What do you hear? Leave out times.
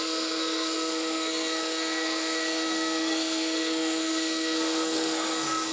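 Clarke 576A Carpetmaster carpet extractor's vacuum motor running at full speed with a steady, even whine over a rushing of air.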